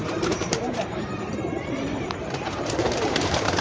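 Domestic flying pigeons cooing faintly in the background.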